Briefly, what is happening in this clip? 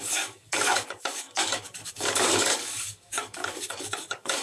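Wooden spatula stirring and scraping gram flour around a kadhai as the besan roasts in ghee, in repeated, irregular strokes against the pan.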